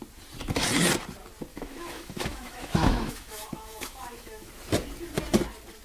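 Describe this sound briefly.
Cardboard shipping box being handled and unpacked by hand: repeated knocks and scrapes of cardboard, with rustling of packing paper.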